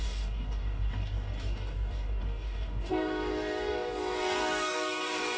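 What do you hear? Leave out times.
Diesel freight locomotive passing with a steady engine rumble.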